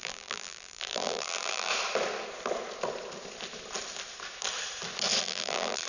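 Two sharp cracks of a cricket ball striking a bat, about one and five and a half seconds in, each ringing out in a reverberant sports hall, with lighter knocks scattered between.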